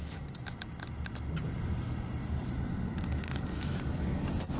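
Vehicle driving on a dusty dirt back road, heard from inside the cabin: steady low engine and road rumble with scattered short clicks and ticks.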